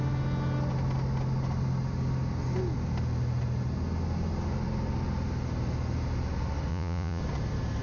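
Single-engine propeller airplane's piston engine running steadily at low power during the landing rollout, a low drone heard from inside the cockpit.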